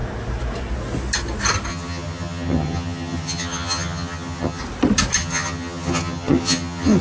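Metal tools and car parts clinking and knocking under a car during an oil change: scattered sharp clinks, a quicker run of them about four and a half seconds in, and a heavy knock near the end that is the loudest sound.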